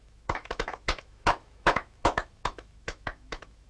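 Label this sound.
applause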